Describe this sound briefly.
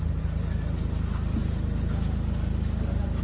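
Double-decker bus's diesel engine idling steadily at a low, even pitch, heard from the lower deck, with a few faint knocks and rustles.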